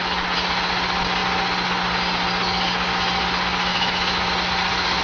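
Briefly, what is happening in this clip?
Super 8 film projector running: a steady mechanical whir with a constant low hum and hiss that does not change.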